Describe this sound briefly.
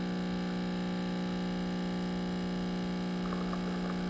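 Biolomix CM6863 espresso machine's pump buzzing steadily while it pulls a shot through a bottomless portafilter.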